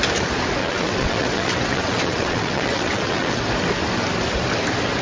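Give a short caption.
Creek water running steadily through a culvert.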